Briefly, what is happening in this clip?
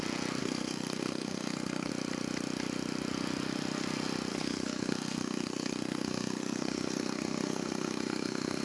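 Electric centrifugal juicer running continuously at full speed, a steady loud motor hum, as fruit is pushed down its feed chute.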